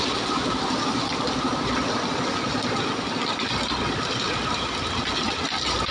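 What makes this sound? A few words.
ambient noise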